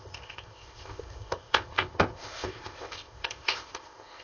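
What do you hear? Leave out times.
Sharp metal clicks and knocks in irregular clusters as a screwdriver is levered and knocked against a worn crankshaft spigot bush to collapse it for removal.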